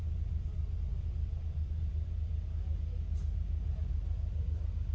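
Double-decker bus running, heard from the upper deck as a steady low rumble, with a short high hiss about three and a half seconds in.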